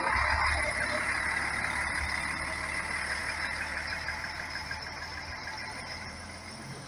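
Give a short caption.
Intercity coach's diesel engine running as the coach pulls away.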